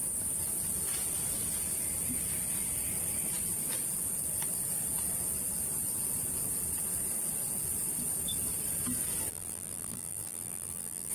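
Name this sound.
cicada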